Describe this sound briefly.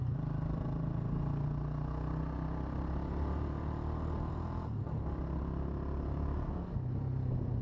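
Custom cruiser motorcycle engine running while riding, its pitch rising and falling several times with short dips as the rider speeds up and changes gear.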